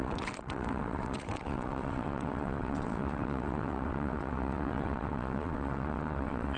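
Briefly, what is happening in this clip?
Steady cabin noise inside an Airbus A320neo airliner: a constant rumble of engines and airflow.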